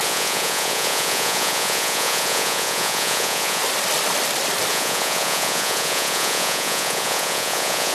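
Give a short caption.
Shallow stream water flowing and swirling past a tree trunk standing in the current: a steady, even rush of water.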